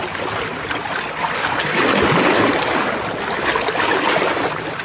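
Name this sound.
ocean waves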